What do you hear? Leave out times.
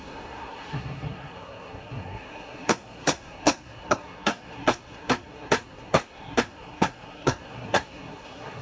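Aluminium cylinder block of a Bajaj motorcycle engine being tapped down over its studs onto the crankcase with a handheld rod, seating it on its gasket.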